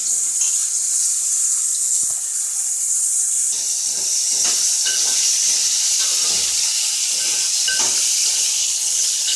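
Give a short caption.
Diced potatoes sizzling in hot oil with cumin seeds in a metal pan, a steady hiss.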